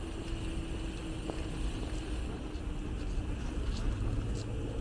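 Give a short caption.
Wind rumbling on the microphone of a moving bicycle over steady road and tyre noise, with a faint steady hum underneath; a few short hissy stretches come and go.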